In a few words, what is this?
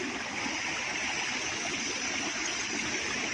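stream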